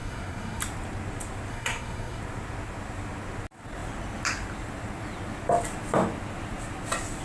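Scattered sharp clicks of eating rice by hand from a banana leaf, then, after a brief dropout about three and a half seconds in, a few knocks and clinks of empty plates being lifted and set down on a tabletop, over a faint steady hum.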